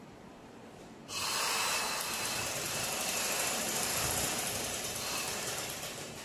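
Electric-motor-driven sewing machine running steadily as it stitches a seam through the fabric, starting suddenly about a second in and winding down near the end.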